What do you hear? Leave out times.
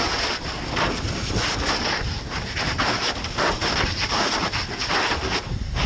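Fire hose nozzle spraying water into a burning building.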